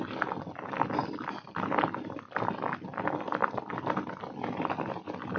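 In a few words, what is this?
boiling water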